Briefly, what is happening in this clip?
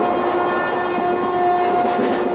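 Indian Railways express train running fast through a station: steady rumble and wheel clatter of the coaches.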